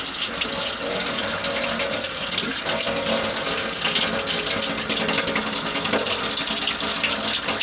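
Water from a tap running steadily into a stainless-steel sink, coming on suddenly at the very start.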